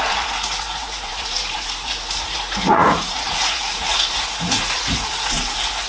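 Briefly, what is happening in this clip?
Food frying in a pan with a faint, steady sizzle, while a utensil knocks and scrapes against the pan a dozen or so times.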